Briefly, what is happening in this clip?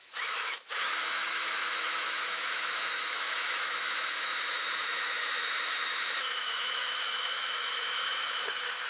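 A cordless drill boring through a wooden board: after a long quiet stretch it starts with a few short trigger pulls.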